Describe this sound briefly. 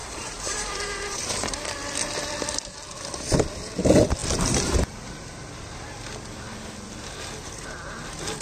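Radio-controlled scale crawler driving, its electric motor and gears whining and shifting in pitch with the throttle.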